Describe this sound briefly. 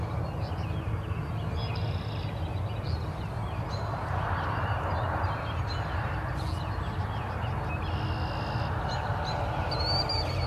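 Outdoor evening ambience: small birds chirping and trilling over a steady low rumble.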